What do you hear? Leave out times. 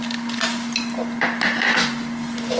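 Scattered light clicks and taps over a steady low hum.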